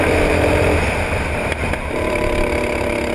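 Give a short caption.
Go-kart engine heard from on board, running hard at high revs.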